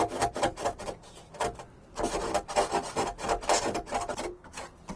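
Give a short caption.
Cordless drill with a long bit boring a hole: several short trigger bursts.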